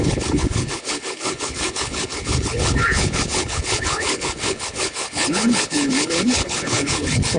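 Food being grated by hand on a metal grater: quick, even rasping strokes.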